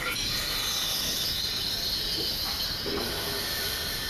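Beer running from a bar font tap into a glass: a steady, soft hiss of beer and foam on a test pour, with a light knock just as the pour begins.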